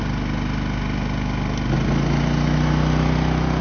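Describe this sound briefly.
Champion 3400-watt dual-fuel inverter generator running on propane in economy mode, its small single-cylinder engine purring steadily.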